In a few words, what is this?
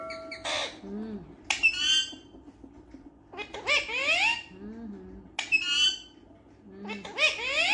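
parrot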